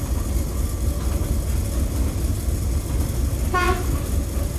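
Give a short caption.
Steady low rumble inside the cab of an EMD G12 diesel-electric locomotive under way: its two-stroke V12 EMD 567 diesel engine running with wheel and track noise.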